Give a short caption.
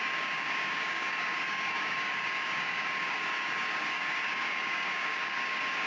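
Steady hiss with a thin, steady whine running through it; nothing else happens.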